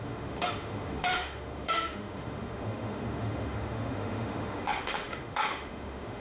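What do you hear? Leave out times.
A spoon knocking and scraping against a serving plate and a metal cooking pot as chicken masala is spooned over boiled rice.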